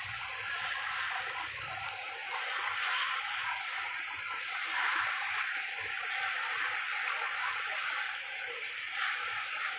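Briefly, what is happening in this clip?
Steady rush and splash of harbour water along the side of a moving ferry, swelling and easing a little.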